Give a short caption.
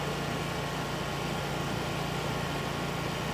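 Kubota Z726X zero-turn's Kawasaki FX801 V-twin engine running steadily at high idle while both hydrostatic transaxles drive forward at full stroke, as part of purging air from the fresh hydro fluid.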